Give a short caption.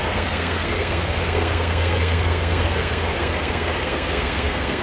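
Shallow creek water running steadily over stones, with a dog sloshing as it wades after a ball on the bottom.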